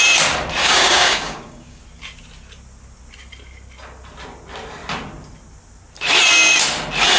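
Bosch 18V cordless rivet gun setting pop rivets with its auto mode on. Its motor runs twice in quick succession near the start, then again twice about six seconds later.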